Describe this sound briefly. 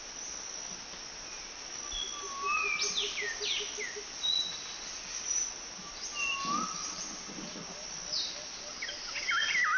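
Several birds chirping and calling, with quick high chirps and sweeping whistles throughout.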